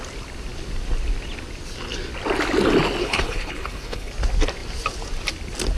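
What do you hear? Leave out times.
Wind rumbling on the microphone, with irregular splashes and rustles as a hooked sharptooth catfish thrashes at the surface close to the bank.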